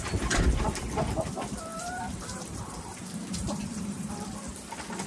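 A hen giving a few short, soft clucks and a longer, slightly rising call about two seconds in. A single knock about half a second in is the loudest sound.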